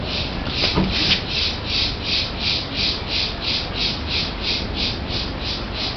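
A high-pitched animal call repeated evenly about three times a second, with a single knock about half a second in.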